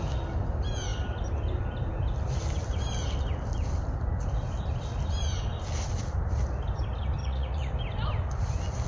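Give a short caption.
Wind rumbling on the microphone, with birds chirping now and then.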